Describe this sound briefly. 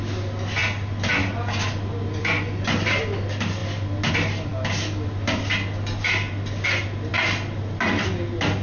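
Metal utensils clacking and scraping against a large round steel tray as chicken shawarma filling is turned and chopped.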